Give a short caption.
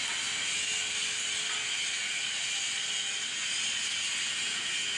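A power tool running steadily, giving a high-pitched rasping noise with a faint steady hum underneath.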